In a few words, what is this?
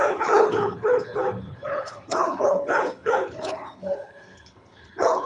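dog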